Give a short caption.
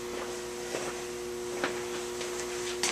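Steady electrical hum in a small room, made of a few constant low tones.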